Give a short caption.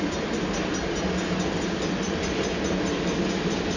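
Empty covered hopper cars of a long freight train rolling past at close range: a steady, continuous rumble of steel wheels on the rails.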